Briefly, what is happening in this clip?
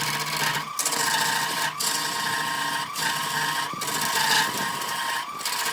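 A wood lathe runs with a steady whine while a hand-held turning tool cuts into a spinning raw log, making rapid, irregular scraping and chattering as chips fly off.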